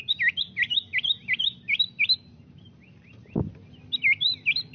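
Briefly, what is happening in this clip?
Common iora singing.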